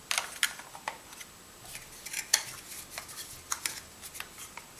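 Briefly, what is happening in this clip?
Large plastic Mega Bloks building blocks clacking and clicking as they are handled and pressed together, in irregular clicks and knocks.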